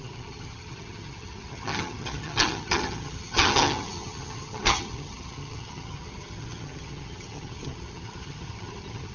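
Tata Hitachi crawler excavator's diesel engine running steadily while the bucket digs into the soil beside a tree. A handful of short, sharp noises comes between about two and five seconds in.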